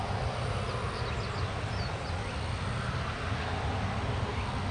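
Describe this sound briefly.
Boeing 767-300 jet engines running at low power as the airliner rolls along the runway after landing, a steady, even noise with a deep rumble underneath.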